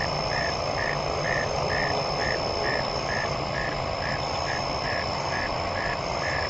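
A frog calling over and over, a short note repeated about twice a second at a steady pace, with a steady high-pitched whine behind it.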